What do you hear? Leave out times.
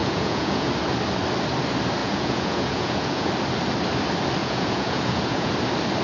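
Mountain stream rushing over rocks and pouring down a small cascade into a pool: a steady, unbroken rush of water.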